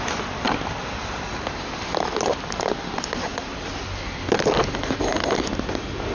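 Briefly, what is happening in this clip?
Handling noise close to the microphone.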